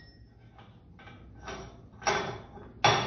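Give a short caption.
Steel hand tools and parts clinking and clanking as they are handled and set down: a few light taps.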